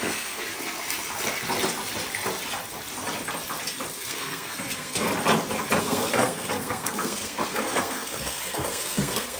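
Water from a garden hose spraying and splashing onto a wet concrete barn floor, a continuous splatter that grows louder for a couple of seconds around the middle.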